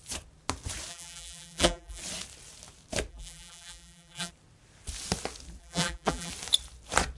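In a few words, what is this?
slime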